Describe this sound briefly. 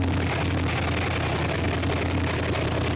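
Chevrolet LT1 small-block V8 in a 1970 Chevy C-20 pickup, running after being fired up for the first time in years.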